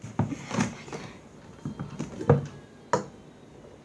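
Plastic water bottle being handled and its screw cap twisted off, giving a run of short plastic clicks and light knocks, the sharpest about two and a half and three seconds in.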